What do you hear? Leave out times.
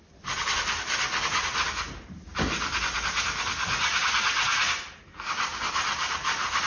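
Flat bristle paintbrush scrubbing dark oil paint onto a stretched canvas.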